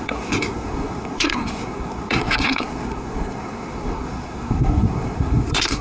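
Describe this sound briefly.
Sharp clicks and taps from handling a wooden sewing machine case as string is tied around its brass swing handle, the metal handle knocking against its mounts and the wooden lid. The clicks are scattered.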